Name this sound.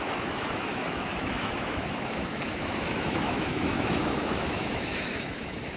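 ocean waves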